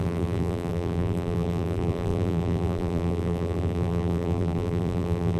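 Delivery lorry's diesel engine idling while parked, heard from inside the cab: a steady low hum with a thin steady tone over it.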